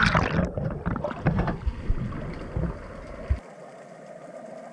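Wind buffeting the microphone and choppy water slapping against a small aluminium boat's hull, with scattered knocks. About three and a half seconds in the low rumble cuts off abruptly and only a quieter hiss remains.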